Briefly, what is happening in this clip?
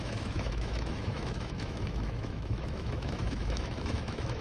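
Loud, steady rush of floodwater and heavy rain, from several separate recordings joined one after another, so the noise changes abruptly a few times.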